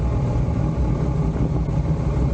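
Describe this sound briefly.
BMW motorcycle running steadily on the move along a road, with a level low engine and road drone.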